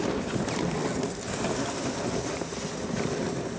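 Dogsled runners sliding and crunching over snow as a team of huskies pulls the sled: a steady grainy scraping noise with no clear beat.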